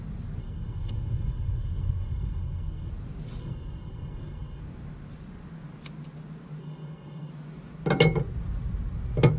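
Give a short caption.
Light clicks and rustles of insulated wires and electrical tape being handled while a harness is bundled.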